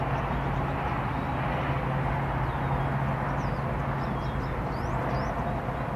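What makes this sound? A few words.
mechanical hum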